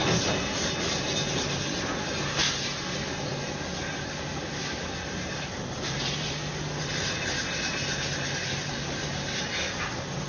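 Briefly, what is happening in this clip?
Bicycle rim roll-forming machine running, its motor and gear-driven rollers making a steady mechanical din with a low hum as the metal strip feeds through.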